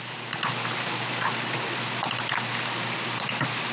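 Scattered clicks of a computer keyboard and mouse, single and in quick clusters of two to four, over a low steady hum.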